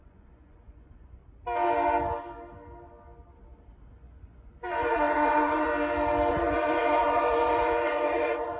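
Multi-chime air horn of a Finger Lakes Railway GE B23-7 diesel locomotive: a short blast about one and a half seconds in, then a long blast of about four seconds that fades out, the closing short-and-long of a grade-crossing signal.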